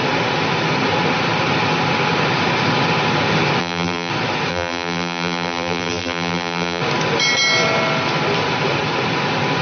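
Steady background hum and hiss like running machinery, with a single click about four and a half seconds in and a short pitched tone about seven and a half seconds in.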